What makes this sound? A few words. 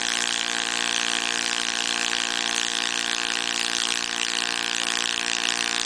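welding arc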